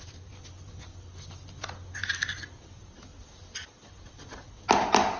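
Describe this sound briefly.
Small plastic containers being handled: sharp clicks and crackles as the plastic lids and cases snap open, with rustling as glitter and sequins are tipped out onto slime.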